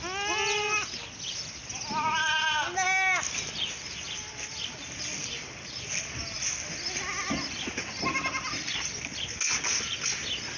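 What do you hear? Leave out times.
Goats bleating on and off, about a dozen calls, some long and quavering, often two or three in quick succession.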